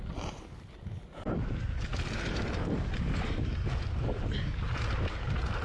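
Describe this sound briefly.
Wind rushing over a mountain-bike action camera and knobbly tyres rolling fast over a dirt trail, a loud steady rumble.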